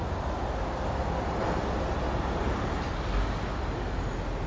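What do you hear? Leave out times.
Steady city road traffic noise: a continuous hum and wash of passing vehicles, with no single event standing out.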